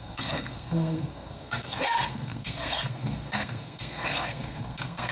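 Hot oil sizzling around bolinhos de chuva (fried dough balls) frying in an aluminium pot, with a metal spoon clinking and scraping against the pot as the balls are turned. Several sharp clinks; the loudest comes about two seconds in.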